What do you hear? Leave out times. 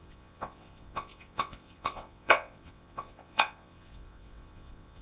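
Utensils clicking and scraping in the kitchen.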